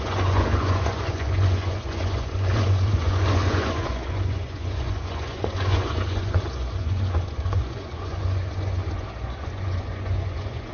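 Wooden spoon stirring a thick pumpkin and coconut sweet that is simmering down in an open pot: wet stirring and sizzling that swell and fade with the strokes, with a click about halfway through, over a steady low hum.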